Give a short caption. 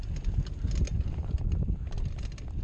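Mountain bike ridden fast over a dirt trail, with wind rumbling on the microphone and frequent sharp clicks and rattles as the bike jolts over bumps.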